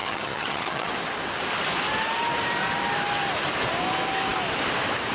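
Whitewater of a river rapid rushing and splashing steadily around and against the bow of an inflatable drift boat as it runs the drop.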